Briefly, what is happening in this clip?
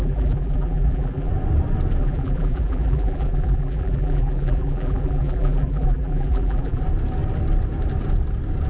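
Steady low rumble of a Scania Caetano Levante 2 coach under way, heard from inside the passenger cabin: engine drone and road noise, with a few faint engine tones held level throughout.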